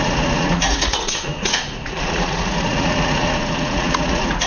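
Juki AMS-223C computer-controlled pattern sewing machine stitching bar tacks: a steady, fast stitching run broken by a few sharp clicks about a second in and again near the end.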